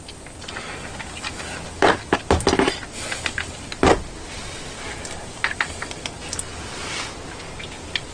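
Handheld static grass applicator being shaken over model scenery: scattered light taps and rattles, with a few sharper knocks about one and a half to two seconds in and a single louder knock near the middle.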